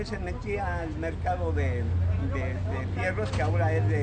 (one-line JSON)
{"title": "Calle Peralvillo, Tepito, Col. Morelos - El Tirantes de Tepito", "date": "2016-09-10 12:15:00", "description": "Encuentro con Arturo Ayala Plascencia \"Tirantes\", uno de los habitantes y personajes más conocidos de Tepito. Su historia y su vida fue inmortalizada en el cine con la película \"Lagunilla mi barrio\", protagonizada por Héctor Suárez. Tirantes recuerda ese episodio entre broma y broma, pronunciando además su famoso grito.\nGrabación realizada con una Tascam DR-40", "latitude": "19.44", "longitude": "-99.13", "altitude": "2238", "timezone": "America/Mexico_City"}